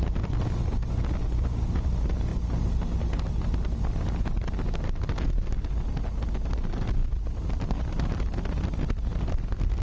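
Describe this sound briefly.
Aviat Husky A-1C's piston engine and propeller in flight, a steady drone heard inside the cockpit, mixed with wind noise on the microphone.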